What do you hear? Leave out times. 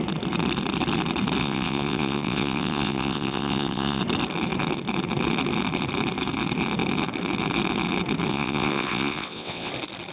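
Wind buffeting the microphone of a handlebar-mounted action camera.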